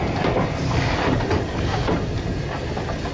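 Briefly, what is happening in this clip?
LNER Class J72 0-6-0 tank engine moving slowly at close range, with irregular clanks and knocks from its wheels and motion over a light hiss, growing fainter as it draws away.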